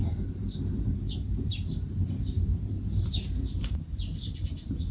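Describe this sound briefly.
Small birds chirping.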